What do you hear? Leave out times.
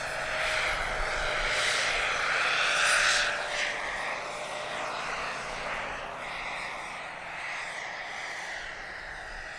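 Turbine-powered Bell 412 scale model helicopter, with a Jakadofsky Pro 5000 shaft turbine, flying: a steady turbine whine with rotor noise.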